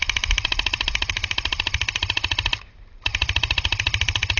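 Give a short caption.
G&G UMG (UMP45-style) airsoft electric gun firing two full-auto bursts, a fast, even rattle.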